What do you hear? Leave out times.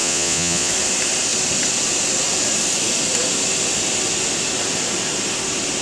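Steady, even hiss of background room noise with no distinct events.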